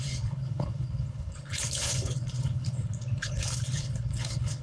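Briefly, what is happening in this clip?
Water poured from a plastic bottle over hands, splashing and dripping onto the ground in short spells. Birds chirp in the background.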